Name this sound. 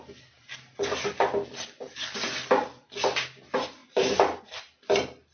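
spatula stirring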